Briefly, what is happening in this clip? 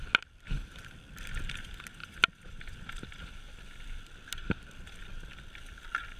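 A mountain bike ridden fast over a bumpy dirt trail: tyre noise and wind on the microphone, broken by frequent sharp knocks and rattles as the bike hits bumps and landings.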